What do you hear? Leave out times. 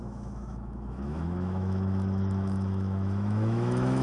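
Single-engine light aircraft's piston engine and propeller heard from inside the cockpit.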